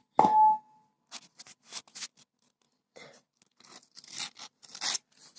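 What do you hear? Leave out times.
Butter paper being peeled off a baked chocolate cake.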